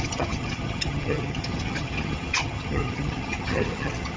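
Three light clicks of chopsticks against a ceramic soup bowl, with faint eating sounds in between.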